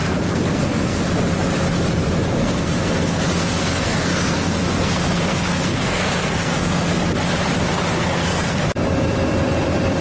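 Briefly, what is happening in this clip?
A fishing boat's engine running steadily underway, with water rushing past the hull and wind buffeting the microphone.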